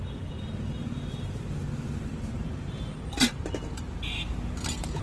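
Steady low rumble of road traffic, with one sharp metallic clink about three seconds in and a few lighter clinks near the end, from steel pots, lids and ladles being handled.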